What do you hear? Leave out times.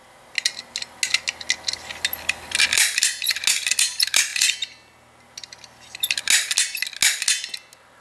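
KLOM manual lock pick gun snapping in a brass deadbolt cylinder, fired in five bursts of sharp metallic clicks with pauses between.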